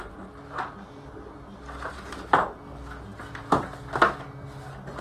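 Tools and sheets of card being picked up and put down on a wooden workbench: a series of about seven sharp knocks and taps, irregularly spaced, over a steady low hum.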